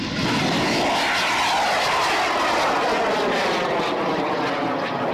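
High-power rocket's N-class motor igniting and burning at liftoff. It starts with a sudden crack, then a loud, steady roar with a whooshing sweep that falls in pitch over the first few seconds as the rocket climbs.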